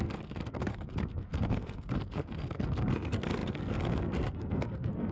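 Strong gusty wind buffeting the microphone in uneven surges, mixed with the jet engine noise of an Airbus A320-family airliner landing in a storm crosswind.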